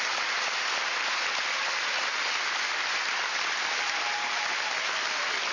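Large audience applauding, steady and loud.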